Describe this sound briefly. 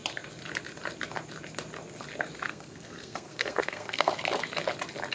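Wet squelching and crackling of thick soap lather as a bar of Sehat red soap is squeezed and rubbed in bare wet hands over a basin of foam.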